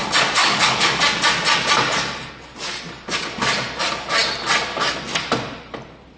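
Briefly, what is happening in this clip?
Hand-tool work on the Jeep CJ7's body metal.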